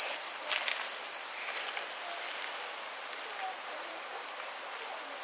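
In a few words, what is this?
tuning fork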